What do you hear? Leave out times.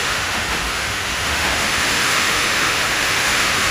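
Steady rain falling into a shallow puddle on concrete: a continuous hiss of drops splashing on the water surface.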